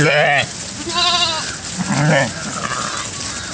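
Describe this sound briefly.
Sheep in a grazing flock bleating, about five separate calls, some with a quavering tremble.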